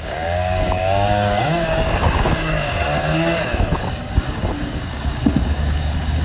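Gas-powered chainsaw running and cutting into a log, its engine pitch wavering as the chain bites into the wood. Near the middle a cut-off block of wood falls away, with a few sharp knocks.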